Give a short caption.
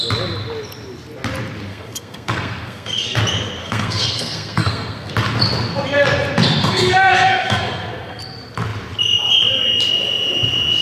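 Basketballs bouncing on a hardwood gym floor and sneakers squeaking in short, sliding chirps during play, with voices calling out in the echoing hall.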